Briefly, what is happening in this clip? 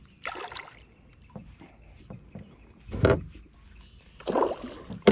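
Irregular knocks and bumps on a plastic kayak hull, with a few sharp clicks from the rod and reel, as a hooked fish is fought from the kayak.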